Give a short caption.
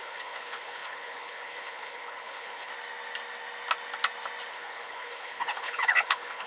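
Ripe bananas being mashed with a utensil in a glass bowl.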